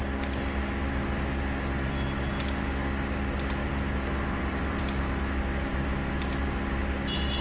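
Computer mouse clicking about five times, each a quick press-and-release pair, a second or two apart, while sketching a line and a circle in CAD software. Under it runs a steady hum of a computer fan.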